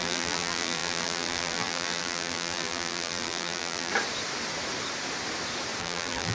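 Strong wind rushing through trees and banana plants: a steady, even rustling hiss of tossing foliage.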